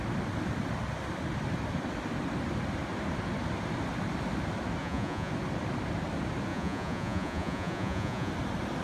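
Steady rush of whitewater from High Falls on the Muskoka River, running higher than normal in a spring flood.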